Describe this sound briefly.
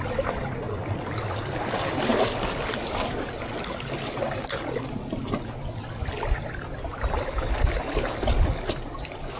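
Seawater lapping and sloshing among concrete tetrapod breakwater blocks.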